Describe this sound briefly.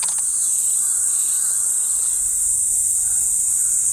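Chorus of summer insects: a steady, high-pitched buzzing drone.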